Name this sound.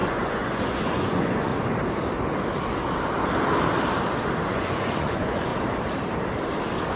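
sea waves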